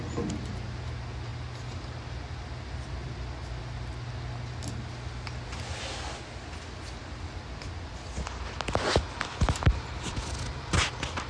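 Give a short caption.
Gloved hands working a silicone coolant hose onto the glass water nipple of a CO2 laser tube.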